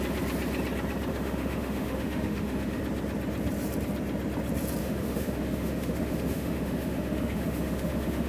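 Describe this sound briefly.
1972 Ford F-350 wrecker's engine idling steadily.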